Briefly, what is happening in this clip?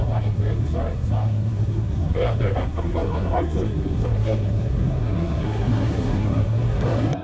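Minisprint engine running steadily close by.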